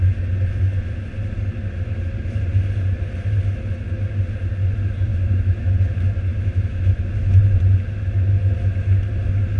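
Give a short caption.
Car driving slowly through snow, heard from inside the cabin: a steady low engine and road rumble, with a few light knocks.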